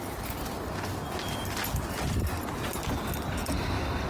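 A few faint, irregular clicks and knocks, with the sharpest two about halfway through and near the end.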